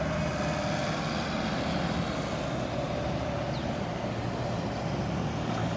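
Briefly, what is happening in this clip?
Steady road-traffic noise: the engine and tyre hum of passing vehicles.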